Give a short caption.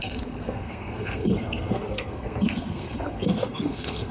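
Hand-eating sounds: fingers mixing rice with kadhi on a brass plate, with short irregular wet clicks and ticks of fingers in the food and against the metal, and eating mouth sounds.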